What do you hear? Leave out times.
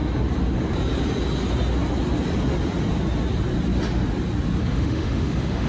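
Loud, steady mechanical rumble of a package-sorting hub's conveyor machinery.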